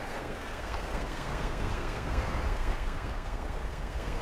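Small waves washing and splashing against jetty rocks, with wind buffeting the microphone in a steady low rumble.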